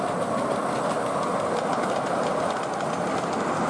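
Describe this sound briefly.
A 7¼-inch gauge Queensland Rail BB18¼ class steam locomotive and its ride-on cars rolling past close by: a steady rumble of steel wheels on the rails with many fine clicks, growing louder as the train nears.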